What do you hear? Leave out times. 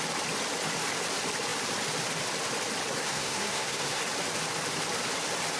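Small forest stream tumbling over rocks in a little cascade, a steady, even rush of running water.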